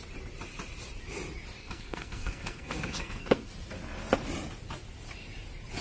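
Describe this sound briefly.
Yoked water buffaloes stirring close by.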